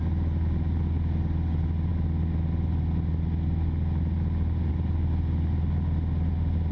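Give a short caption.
Piston engine and propeller of a single-engine light aircraft droning steadily in flight, heard inside the cockpit, with no change in pitch.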